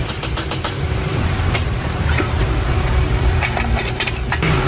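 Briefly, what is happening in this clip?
A ratcheting wrench clicking in short quick runs as a bolt on the engine-mount bracket is turned, with small metal tool clicks between the runs.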